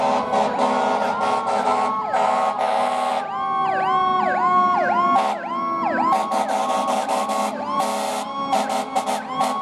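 Fire engine's siren running a fast yelp, about two to three rising sweeps a second, over a mechanical siren's whine that slowly falls in pitch. Short air horn blasts cut in, coming thick and fast near the end.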